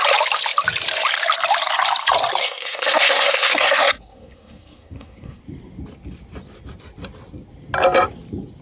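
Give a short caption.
Tap water pouring and splashing over a whole raw chicken into a plastic bowl as it is rinsed.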